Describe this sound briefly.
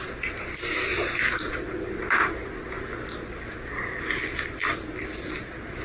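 A person biting into and chewing a mouthful of stuffed-crust pizza close to the microphone: soft, wet, irregular chewing with a few sharp clicks.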